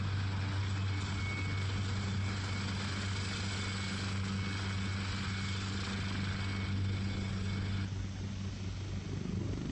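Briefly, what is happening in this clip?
AgustaWestland AW139 helicopter running on the ground: its twin Pratt & Whitney PT6C-67C turboshaft engines whine and the main rotor gives a steady low hum.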